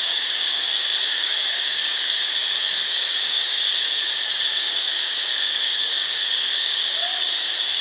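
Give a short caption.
Steady, shrill drone of forest insects, unchanging throughout, with a few faint short calls from a distant animal now and then.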